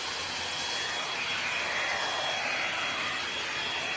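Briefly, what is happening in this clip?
L'ange Max Volume hot air brush blowing steadily, an even rush of air with a thin high motor whine, as it is worked through a section of hair.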